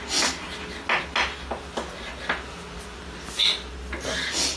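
Chalk writing on a chalkboard: a run of short taps and brief scratchy strokes as the chalk is pressed and dragged across the board.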